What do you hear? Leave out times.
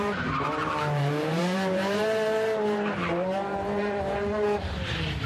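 Cars drifting: engine revving that rises and falls again and again with the throttle through the corners, and tyres squealing in long stretches while they slide sideways.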